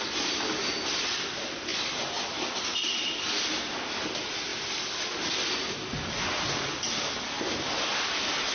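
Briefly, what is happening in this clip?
Caver's gear scraping and shifting against rock and rope while hanging in a vertical shaft.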